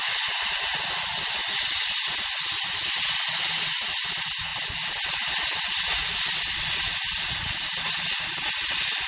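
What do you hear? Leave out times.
Oxy-fuel cutting torch hissing steadily as it cuts steel plate.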